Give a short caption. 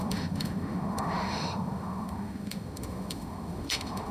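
Wood campfire crackling.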